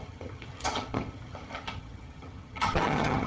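A door being shut: a few faint knocks, then one loud thud about two and a half seconds in. A steady low hum runs underneath.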